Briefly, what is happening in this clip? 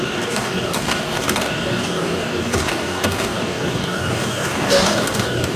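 Kimchi-factory floor noise: steady machinery hum with a few constant tones, broken by scattered sharp knocks and clatter.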